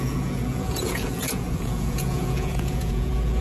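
1962 Chevrolet Impala's engine idling with a steady low rumble, with a few sharp clicks about a second in.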